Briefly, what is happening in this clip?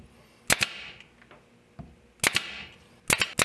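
Sharp clicks and knocks, some in quick runs, as small wooden blocks are fitted and fastened to a board.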